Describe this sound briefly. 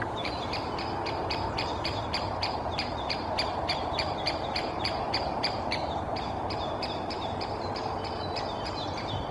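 Great spotted woodpecker calling incessantly.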